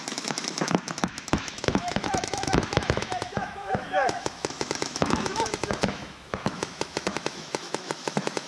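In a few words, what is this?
paintball gun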